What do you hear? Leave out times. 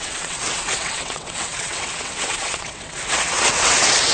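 Plastic wrapping crinkling and rustling as it is pulled and worked off a telescope tube.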